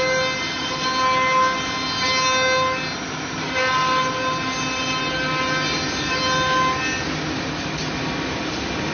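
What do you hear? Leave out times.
Four-spindle CNC mortising machine cutting mortises in curved wooden chair slats.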